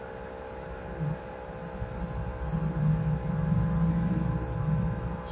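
Steady electrical-sounding hum with several evenly spaced tones over a low rumble, growing louder from about two and a half seconds in.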